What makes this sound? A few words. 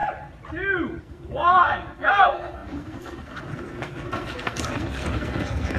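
footsteps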